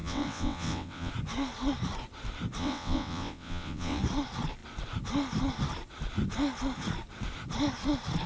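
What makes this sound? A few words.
breathing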